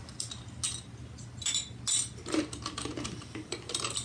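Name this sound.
buttons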